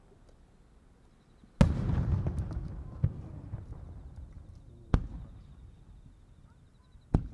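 Aerial fireworks booming: about one and a half seconds in comes one loud boom with a long rolling echo, then three fainter booms follow roughly two seconds apart.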